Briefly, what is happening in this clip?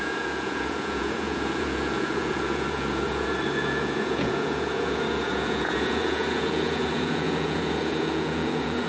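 Diesel multiple unit train running into a station: a steady rumble.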